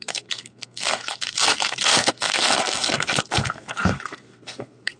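Foil wrapper of a football trading-card pack being torn open and crumpled: a run of crackling, crinkling noise lasting about three seconds, then a few faint rustles.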